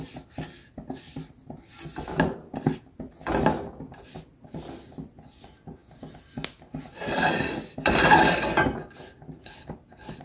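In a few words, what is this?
brush on pan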